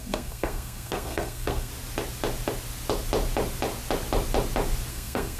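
Chalk tapping on a blackboard as an equation is written out: quick, irregular taps, several a second, over a low steady hum.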